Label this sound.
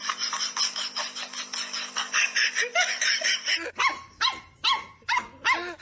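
puppy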